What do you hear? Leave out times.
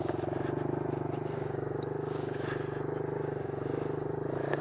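Honda CRF110F's small air-cooled single-cylinder four-stroke engine running at a steady, moderate pace with a 115 kg rider aboard.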